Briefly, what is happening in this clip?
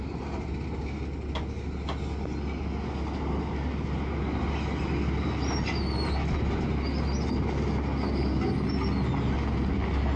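Ashok Leyland container truck's diesel engine running as the truck drives across open ground toward the listener, a low drone that grows louder as it comes closer.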